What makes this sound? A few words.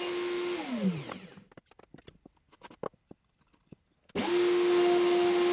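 router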